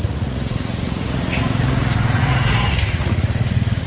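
Motor vehicle engine running as it passes close by, growing louder toward the middle and fading near the end.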